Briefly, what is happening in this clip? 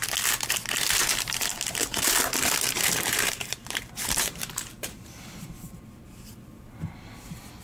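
A sealed trading card box being torn open and its cards handled: tearing and crinkling of the wrapper with rustling card stock and scattered sharp clicks.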